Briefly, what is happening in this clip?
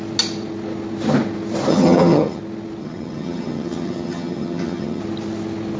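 A metal fork and spoon clinking and scraping against a plate and a glass jar, with eating sounds, over a steady low hum.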